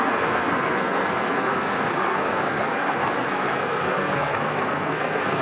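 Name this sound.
bus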